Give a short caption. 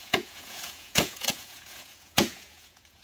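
Machete chopping into the base of a bamboo culm, a series of sharp blows.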